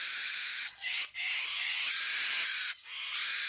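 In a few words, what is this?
cockatoo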